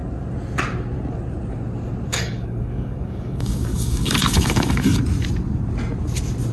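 Handwritten spiral-notebook pages being handled and turned: a few small ticks, then a paper rustle about three to five seconds in.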